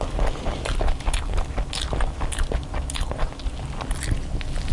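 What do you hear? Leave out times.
Close-up eating sounds of soft-bun chicken burgers: bites and chewing, with many sharp, wet mouth clicks throughout.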